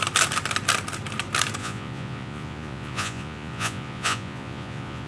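Plastic 3x3 Rubik's cube being turned by hand, its layers clicking as they snap round: a quick run of clicks in the first two seconds, then three single clicks a little later.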